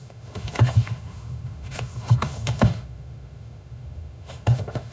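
Pages of a picture book being turned and the book handled: short paper rustles and soft knocks, in clusters about a second in, between two and three seconds in, and again near the end.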